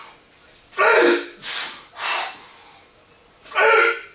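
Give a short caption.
A man's forceful breaths and grunts while pressing a barbell overhead.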